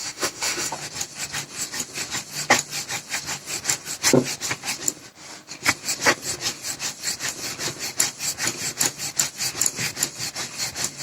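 Wooden rolling pin rolling out maida dough on a round wooden board: a faint, quick run of rubbing strokes with a few louder wooden knocks in between and a short pause about halfway through.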